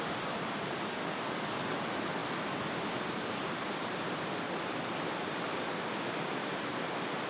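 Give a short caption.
Floodwater of the Clark Fork River rushing below a bridge: a steady, even noise of fast-moving water.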